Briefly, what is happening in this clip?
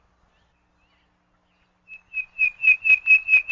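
Bird chirping.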